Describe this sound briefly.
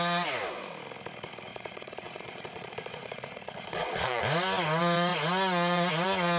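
Gasoline chainsaw ripping a suren log lengthwise, running at full throttle under load.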